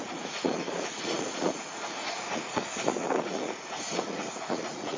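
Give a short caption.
Narrow-gauge steam locomotive pulling away with its coaches: exhaust chuffs and hissing steam from the open cylinder drain cocks, growing louder as the engine draws close and passes.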